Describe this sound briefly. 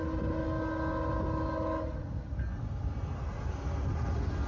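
Freight diesel locomotives sounding their multi-tone air horns at a grade crossing over the deep rumble of their engines. A CSX locomotive blows a short blast.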